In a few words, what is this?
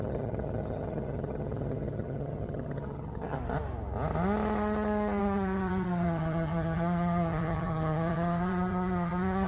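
chainsaw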